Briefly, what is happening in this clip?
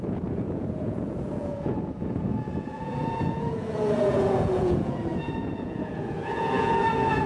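Rhaetian Railway Bernina line train running, heard on board: a steady rumble with wheels clicking over rail joints.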